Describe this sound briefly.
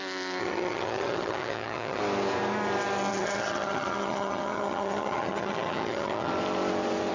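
A pack of small Alfa Romeo and Fiat racing saloons running at full throttle, several engines overlapping. Their notes climb and drop again and again through gear changes, swelling and easing as the cars pass through the corners.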